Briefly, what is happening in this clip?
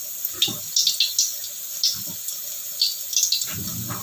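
Battered cempedak fritters with a cheese filling deep-frying in oil in a wok, the oil crackling and spitting in short, irregular pops.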